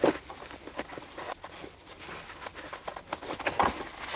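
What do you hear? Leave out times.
Light clicks and rustles of hands threading a shift knob onto a short-shifter lever and working the shift boot around its base.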